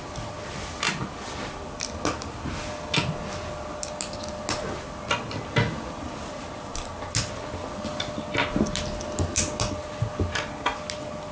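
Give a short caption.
Plastic K'nex parts clicking as short green rods are snapped into a white eight-way hub connector.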